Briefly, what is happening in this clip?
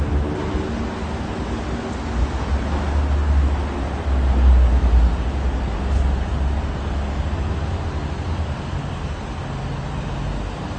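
Street traffic.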